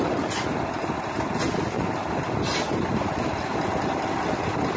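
Diesel engine of a Nissan Diesel (UD) dump truck running while its raised tipper bed dumps a load of sand, with three short hisses about a second apart.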